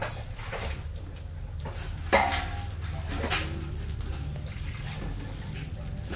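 Steel kitchen utensils clinking and knocking as they are handled, with one loud ringing clang about two and a half seconds in and another knock about a second later, over a steady low hum.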